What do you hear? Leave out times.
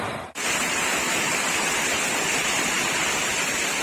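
Heavy hail and rain pelting down in a steady rushing hiss.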